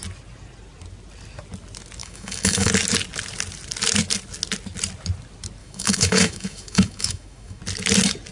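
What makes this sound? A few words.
slime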